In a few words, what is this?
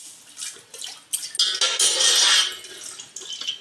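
pouring milk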